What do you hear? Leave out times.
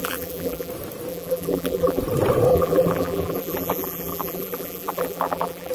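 Muffled underwater sound through a camera's waterproof housing: scuba divers' exhaled bubbles bubbling and rushing, with scattered clicks.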